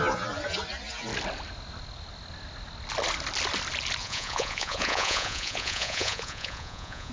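A hooked fish splashing and thrashing at the water's surface as it is reeled in close to the bank, with a run of sharp splashes from about three seconds in.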